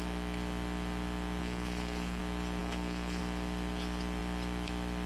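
Steady low electrical mains hum, with a couple of faint clicks.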